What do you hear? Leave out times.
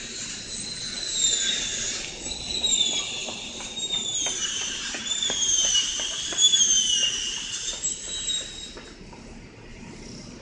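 Train wheels squealing on the rails as a train moves through the station: repeated high-pitched squeals that slide down in pitch, over a low rumble.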